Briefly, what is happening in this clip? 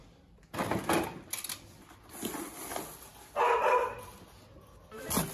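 Knocks and clatter of plastic trim and metal parts being handled and pulled from a rusted car interior.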